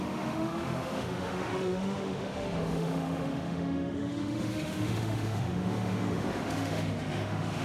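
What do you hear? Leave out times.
Super Truck race truck engines running at racing speed as several trucks lap the track, their pitch repeatedly rising and falling as they pass and accelerate out of the turns.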